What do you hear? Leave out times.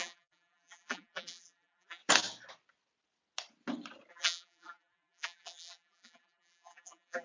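Kittens' claws scrabbling and scratching on cardboard as they play-fight in a box: short, irregular scuffles with gaps between them.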